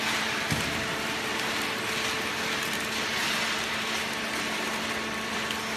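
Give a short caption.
Automatic horizontal hydraulic baler running: a steady machine noise with a constant hum from its hydraulic power unit.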